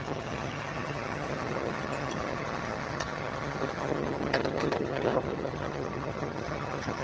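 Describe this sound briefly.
Tractor engine idling steadily.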